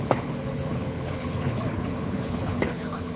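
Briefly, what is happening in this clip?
Crawler excavator's diesel engine idling steadily, with irregular sharp metal knocks and clinks from a steel bar being worked at its track.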